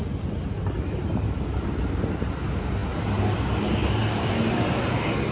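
Outdoor street ambience: a steady low rumble of traffic-like noise.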